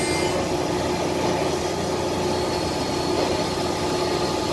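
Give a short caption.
Thermwood CNC router running as it works a clamped part: a steady machine whine of several tones over a hiss.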